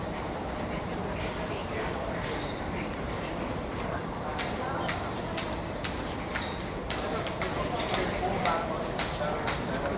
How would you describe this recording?
at the ticket office of the metro station nearbye an escelator - distant traffic noise, international city scapes and social ambiences